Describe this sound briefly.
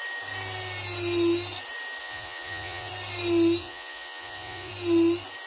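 Dremel rotary tool carving wood.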